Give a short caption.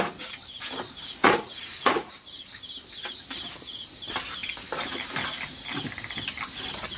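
A steady high-pitched insect drone.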